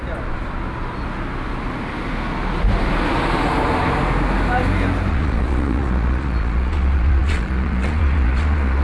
Sec., Zhuangbin Rd., Zhuangwei Township - At the roadside
At the roadside, In front of the convenience store, Traffic Sound
Sony PCM D50+ Soundman OKM II
Yilan County, Taiwan